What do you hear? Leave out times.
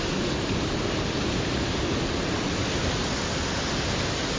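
Fast river white water rushing between boulders, with small waterfalls pouring down the rock face: a loud, steady rush of water.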